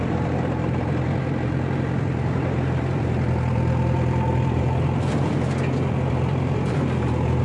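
JCB 3DX backhoe loader's diesel engine running steadily under load as the backhoe digs and swings, with a few faint clatters a little over halfway through.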